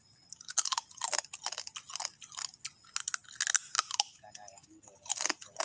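A man chewing a raw, live freshwater crab, the shell crunching in his mouth in many short, irregular, crisp crunches.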